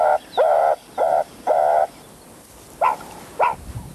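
Meerkat high-urgency alarm calls, warning that a predator is close: four calls in quick succession, a short pause, then two brief rising calls near the end.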